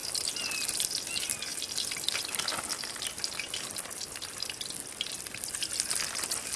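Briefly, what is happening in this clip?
Flour-dredged pigeon quarters frying in hot sunflower oil in a frying pan, a steady crackling sizzle full of tiny pops.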